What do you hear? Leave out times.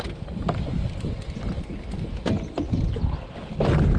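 Knocks and clatter of rods and gear being handled on a bass boat's deck.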